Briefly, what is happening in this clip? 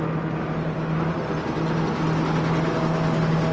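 Engines of a self-propelled forage harvester and a tractor pulling a silage trailer, running steadily: a continuous machine drone with a steady hum under a lot of hiss.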